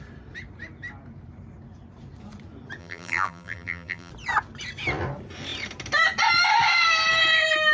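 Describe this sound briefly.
Young chickens making short clucks and calls, with a few scuffling knocks.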